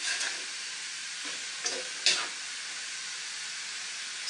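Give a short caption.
Minced beef, carrot, potato and onion filling sizzling steadily in a wok, with the occasional scrape of a wooden spatula stirring it, a few strokes spread irregularly.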